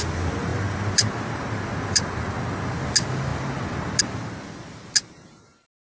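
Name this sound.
clock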